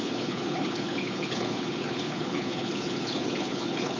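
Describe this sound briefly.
Reef aquarium water circulating: a steady trickling wash with scattered faint drips.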